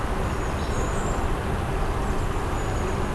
Narrowboat on the River Lea
Narrowboat passing by on the River Lea
Hoddesdon, Essex, UK